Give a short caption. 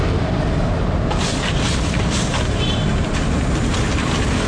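Ice cubes in a cooler clicking and crunching as a gloved hand digs into them, over a steady low rumble.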